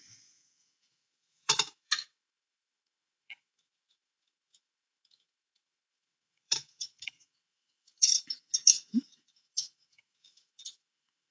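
Small clicks and taps of model car parts being handled and fitted, a thin stabilizer bar being pushed into the chassis and suspension: two sharp clicks about one and a half seconds in, then two clusters of quick clicks later on.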